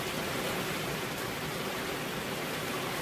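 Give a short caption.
Steady rain falling on a car windshield, an even hiss with no separate drops or thunder standing out.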